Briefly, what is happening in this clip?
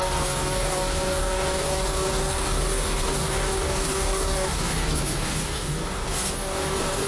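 In-cabin sound of a B-Spec race car's four-cylinder engine pulling hard down a straight, its note climbing slowly.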